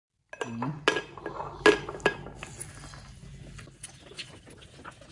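Kitchenware handling: a plastic hand citrus juicer knocks and clinks against a glass tumbler a few times, the loudest knock about one and a half seconds in. A lemon half is then pressed and twisted on the reamer with faint small clicks.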